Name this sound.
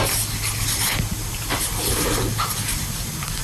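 fabric rustling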